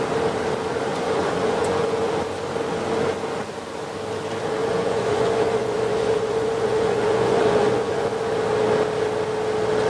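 Car driving at a steady speed: continuous engine and road noise with a constant hum.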